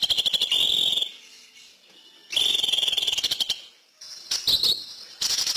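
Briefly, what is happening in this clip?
Cucak ijo (green leafbird) singing in ngentrok style.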